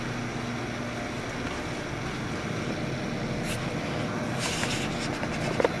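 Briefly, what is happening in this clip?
Steady indoor room tone: a low mechanical hum under an even hiss of air noise.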